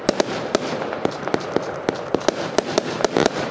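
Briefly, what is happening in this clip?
A 100-shot compound firework cake firing in quick succession: rapid sharp launch and burst reports over a continuous crackling wash.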